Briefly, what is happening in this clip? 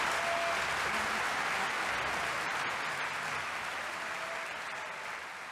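Concert audience applauding, the applause fading away steadily.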